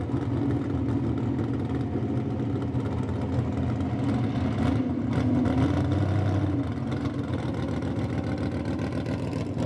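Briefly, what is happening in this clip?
Big-block V8 engine of a 4x4 pulling truck idling.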